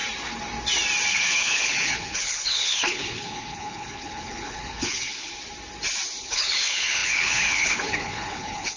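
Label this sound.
bottle blowing machine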